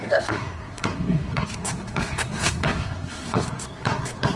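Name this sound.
basketball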